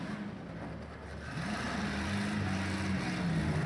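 Demolition derby cars' engines running together, one revving up about one and a half seconds in so the sound rises in pitch and gets louder, then holding at the higher speed.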